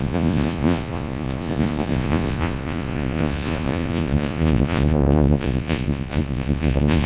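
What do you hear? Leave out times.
Passenger train running along the track, heard from an open carriage doorway: a steady rumble of the wheels, with frequent clicks and clacks as they pass over the rail joints.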